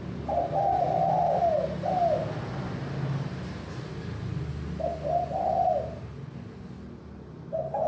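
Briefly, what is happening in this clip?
Spotted dove (tekukur) cooing.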